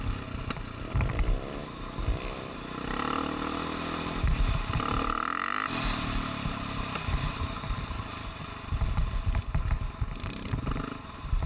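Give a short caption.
ATV engine running under load, rising in revs several times as it is ridden fast over rough ground, with heavy wind buffeting on the microphone and clattering over the bumps.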